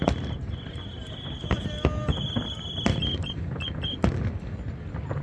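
Fireworks going off: several sharp bangs spaced irregularly over a low crowd murmur, with a steady high whistle-like tone for the first three seconds that breaks into short chirps.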